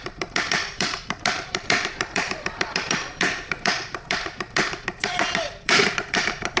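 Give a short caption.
Several meat cleavers drummed rapidly on wooden chopping boards as kitchen percussion, a dense clatter of chopping strokes in fast rhythms.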